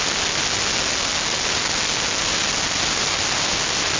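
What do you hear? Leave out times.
A few clicks and knocks.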